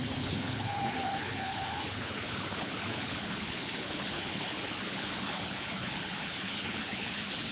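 Passenger train passing close by at speed: a steady rush of coaches and wheels on the rails, with two short faint tones a little over half a second in. It cuts off abruptly near the end.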